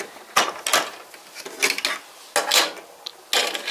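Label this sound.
toy car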